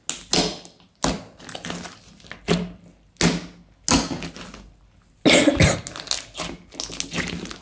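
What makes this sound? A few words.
slime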